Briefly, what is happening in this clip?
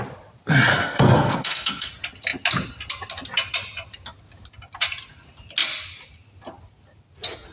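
Hand ratchet clicking in quick runs as cylinder head bolts are backed out of a 5.7 Hemi V8, with a few louder knocks of the tools against metal.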